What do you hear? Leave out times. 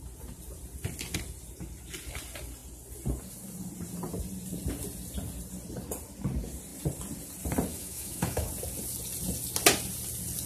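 Kitchen clatter: pots, pans and utensils clinking and knocking.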